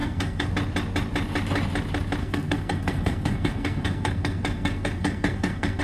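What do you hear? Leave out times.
Excavator-mounted Atlas Copco hydraulic hammer pounding the concrete of an old bridge, over the steady running of the excavator's diesel engine.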